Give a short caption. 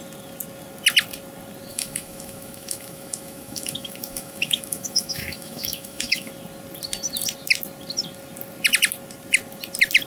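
Common linnets calling: many short chirps and twitters, some in quick runs, over a faint steady hum.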